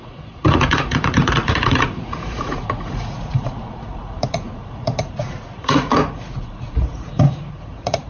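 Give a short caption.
Typing on a computer keyboard with tall sculpted keycaps.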